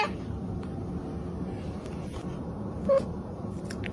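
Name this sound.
cat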